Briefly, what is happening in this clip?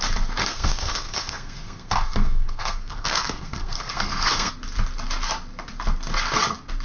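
A cardboard trading-card box and its foil card packs being torn open and handled, in an irregular run of rips and crinkling rustles.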